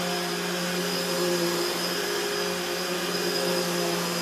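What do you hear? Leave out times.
Eureka Victory upright vacuum cleaner running steadily over rug and carpet.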